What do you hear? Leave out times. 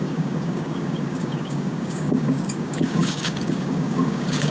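Wind noise on the microphone with rustling and footsteps through tall grass, and scattered light clicks and knocks.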